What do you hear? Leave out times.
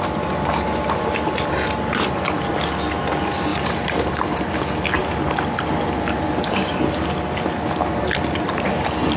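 Close-up eating sounds of two people: slurping cheesy Maggi instant noodles, chewing and smacking lips, with small clicks of forks on a metal tray.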